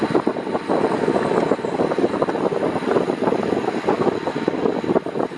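Air blown by an Arno Silence Force 40 cm (VF40) pedestal fan on its minimum speed buffeting the microphone: a steady, rough rush of wind noise with a fast flutter.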